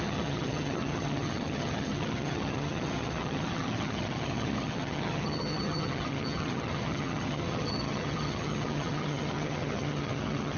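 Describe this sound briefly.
Mitsubishi Grendia forklift engine running steadily.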